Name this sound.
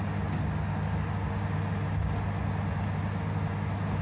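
knife cutting bread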